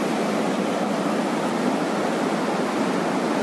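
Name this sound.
river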